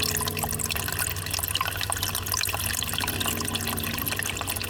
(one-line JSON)
{"title": "Genappe, Belgique - Spring", "date": "2017-04-09 14:40:00", "description": "A small spring flowing from the ground near the Ry d'Hez river.", "latitude": "50.58", "longitude": "4.49", "altitude": "128", "timezone": "Europe/Brussels"}